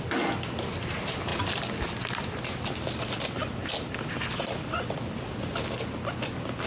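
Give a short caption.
Mal-Shi puppies, nearly three weeks old, crawling and scrabbling on fleece bedding.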